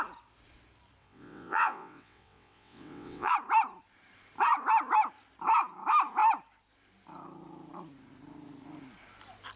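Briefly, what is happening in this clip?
Small Yorkshire terrier-type dog barking in quick volleys of two to four short barks, over and over.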